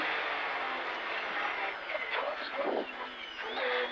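In-cabin sound of a Porsche 911 GT3 (997) rally car's flat-six engine and road noise, getting quieter over the first three seconds, with a short louder burst near the end.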